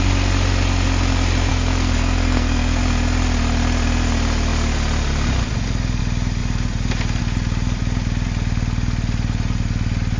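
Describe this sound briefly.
Motorcycle engine running at low road speed with a steady low note.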